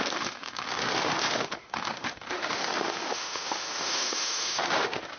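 A bag of shelled corn being handled and opened with crinkling and rustling. About three seconds in, whole corn kernels pour out of the bag onto the ground in a steady rushing stream that lasts about a second and a half and is the loudest sound.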